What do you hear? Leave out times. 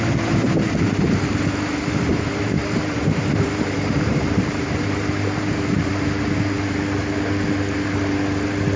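A riverboat's motor running steadily under the rush of water and wind.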